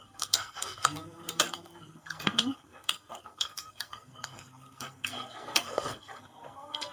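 People eating at close range: irregular wet clicks and smacks of chewing, with a spoon clinking against a steel dish, and twice a short low hummed murmur.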